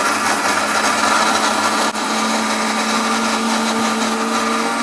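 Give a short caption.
Bajaj GX6 mixer grinder motor running steadily, grinding cloves, black pepper, salt and leaves in its steel jar.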